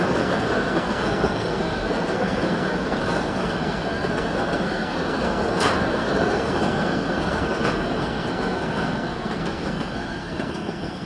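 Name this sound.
freight train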